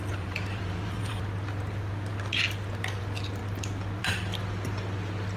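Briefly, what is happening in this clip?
Metal spoons and forks clinking and scraping against ceramic bowls and plates as people serve and eat, in irregular single clinks and short clusters.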